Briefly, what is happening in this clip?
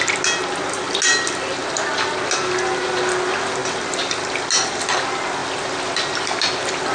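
Samosas deep-frying slowly in oil in a steel kadai over a low flame: a steady soft sizzle with scattered sharp pops and crackles.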